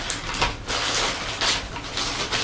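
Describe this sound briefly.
Thin plastic packaging bag crinkling and rustling in irregular bursts as it is handled and opened and small plastic packets are taken out of it.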